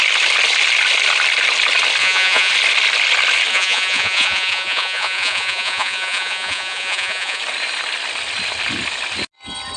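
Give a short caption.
Whole tilapia frying in hot oil.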